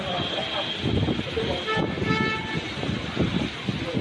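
Storm wind gusting with heavy rain in a continuous noisy rush that swells and falls. A car horn sounds briefly about two seconds in.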